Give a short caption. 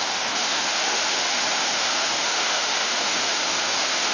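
Nabegataki Falls, a wide veil of water dropping over a rock overhang into its pool, pouring steadily: a constant, hissing rush of falling water.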